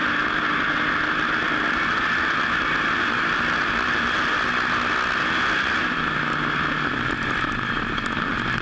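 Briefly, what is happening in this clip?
Dirt-track modified race car's V8 engine under race power, heard from the car itself over loud wind and road noise.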